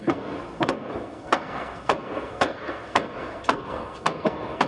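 Sharp, loud cracking impacts, evenly spaced at about two a second, each with a short echoing tail, that sound like gunfire but are not gunshots.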